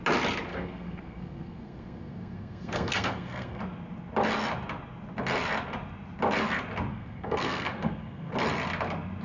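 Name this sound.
socket wrench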